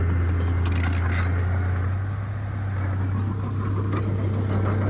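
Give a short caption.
Bulldozer's diesel engine running steadily under load with a strong low drone. The drone eases briefly a few times, and there are scattered sharp metallic clicks.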